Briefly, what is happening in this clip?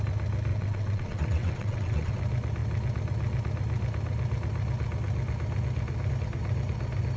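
Front-loading washing machine spinning with its door open and an unbalanced load. The drum rumbles with a fast, even beat, and the motor whine climbs slowly in pitch as the spin speeds up.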